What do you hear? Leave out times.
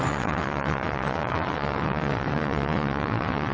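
Steady road traffic noise: motor vehicles running past along the road.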